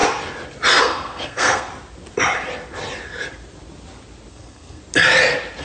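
A man breathing hard from exertion, with sharp, forceful exhalations: four quick ones about a second apart at the start, then a lull and one louder blow near the end.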